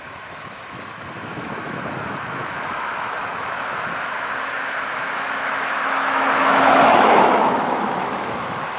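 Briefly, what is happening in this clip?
Vintage tractor engines running as tractors drive past.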